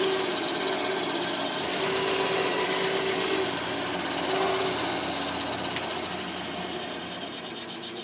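Small Ryobi benchtop bandsaw running and cutting through tiger maple, a steady machine whir with a faint hum. It then runs free and fades gradually toward the end.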